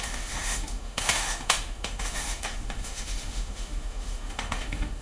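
Spiral compact fluorescent bulb being screwed by hand into a lamp socket: scratchy scraping of the screw base turning in the holder, in short, uneven strokes.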